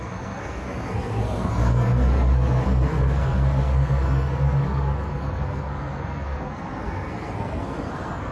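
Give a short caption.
A motor vehicle passes on the road.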